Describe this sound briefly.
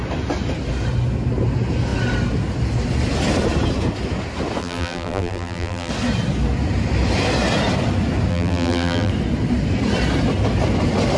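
Metra commuter train passing close by.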